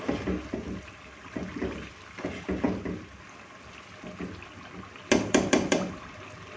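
Beef korma masala sizzling in a non-stick frying pan while a spoon stirs and scrapes through it, the meat fried down well with its spices. About five seconds in, a utensil knocks sharply on the pan four times in quick succession.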